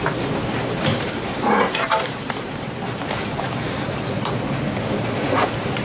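Handling noises from an electric guitar and a small amplifier: a soft knock about a second in, a brief cluster of knocks with a faint ring of strings just before two seconds, then a single sharp click as the amplifier is switched on, over a steady low hum.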